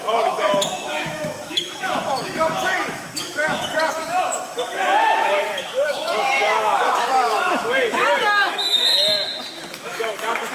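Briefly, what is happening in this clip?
Basketball bouncing on a hardwood gym floor during a game, with indistinct voices echoing in the hall.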